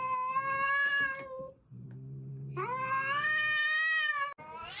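Cat in a standoff with another cat, growling low and then yowling: two long drawn-out howls with a growl between them. The clip cuts off abruptly near the end.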